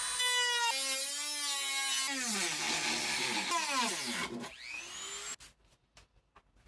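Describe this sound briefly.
Handheld rotary tool with a cutoff wheel cutting a fiberglass shell.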